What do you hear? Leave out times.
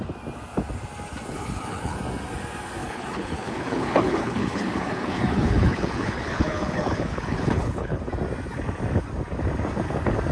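Kubota RA501 wheel loader's diesel engine running and revving under load as the loader digs into a dirt pile and works its bucket. Whines rise and fall in pitch as the engine and hydraulics are worked.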